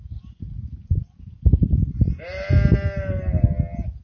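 A bleating farm animal calls once, a single long call of about a second and a half starting a little past halfway, over low rumble and thumps.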